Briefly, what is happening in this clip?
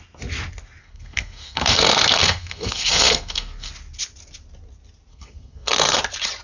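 A deck of poker playing cards being riffle-shuffled by hand.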